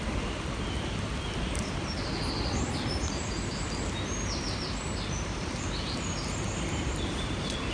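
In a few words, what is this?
bird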